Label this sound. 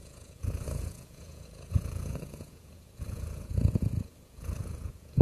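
cat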